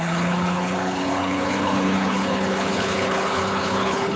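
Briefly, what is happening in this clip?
Short-wheelbase Nissan Patrol's engine revving hard and held at high revs under full load as the 4x4 powers up a steep sand dune.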